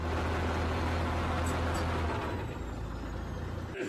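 A boat's engine running loudly and steadily, heard close from inside the cabin, with a deep constant hum under a noisy rumble.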